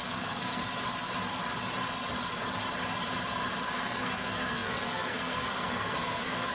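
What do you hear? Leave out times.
KitchenAid 8-quart commercial stand mixer running steadily, its dough hook turning in a bowl of flour: a steady motor hum with a faint high whine.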